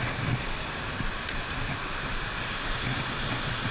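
Wind on the microphone: a steady hiss with a low rumble, and one faint click about one and a half seconds in.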